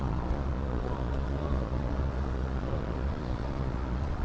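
Steady low rumble of a running escalator, mixed with the general noise of a busy airport terminal hall.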